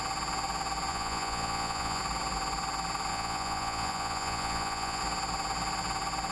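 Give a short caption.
Align T-Rex 550E electric RC helicopter heard from its onboard camera: the brushless motor and gear drive give a steady whine of several held tones over a rushing wind noise.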